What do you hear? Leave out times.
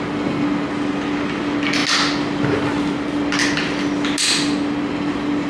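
Zeapon Revolver quick releases snapping and locking as a camera slider and tripod head are mounted on a tripod.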